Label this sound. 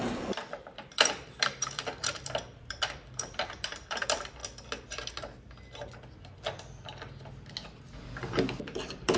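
padlock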